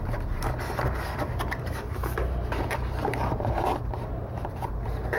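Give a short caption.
Cardboard phone box and paper inserts being handled: scattered light scrapes, rubs and taps at an irregular pace, over a low steady hum.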